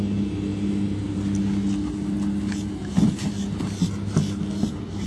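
Steady low machine hum, a running motor or engine holding one even pitch, with a few short taps and scuffs a little past the middle.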